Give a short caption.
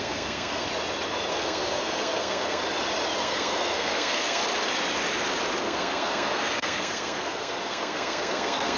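BNSF freight train passing close by.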